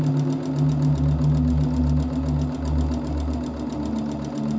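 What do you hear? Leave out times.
Domestic sewing machine stitching free-motion quilting, its motor and needle running steadily and shifting speed up and down in stretches.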